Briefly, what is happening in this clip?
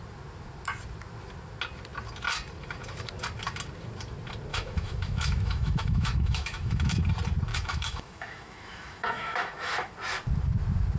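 Small metal parts clicking and clinking as aluminium mounting brackets, screws and slot nuts are handled and fitted into an aluminium rail, in bursts of sharp clicks.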